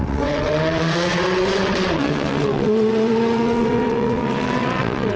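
Ferrari 360 Challenge Stradale's V8 engine accelerating hard, its pitch climbing through the revs, dropping for an upshift a little over two seconds in, climbing again and dropping for another upshift near the end.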